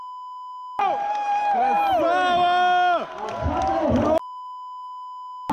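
A steady censor bleep that blanks out the audio for about a second, then loud shouting voices for about three seconds, then the bleep again near the end.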